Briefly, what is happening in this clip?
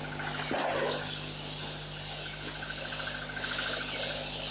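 Outdoor bush ambience at a waterhole.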